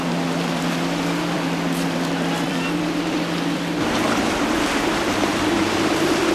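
Outboard motor running at speed over the rush of spray and wind. About halfway through, a larger center-console boat takes over, giving a different, deeper engine note.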